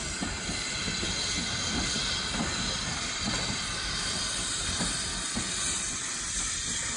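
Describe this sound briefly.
Steam train.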